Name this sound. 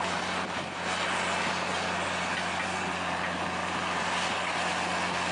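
tile plow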